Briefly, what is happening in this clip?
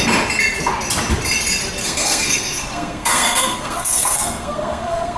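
Dishes and utensils clinking on a kitchen counter: a series of sharp clinks and knocks.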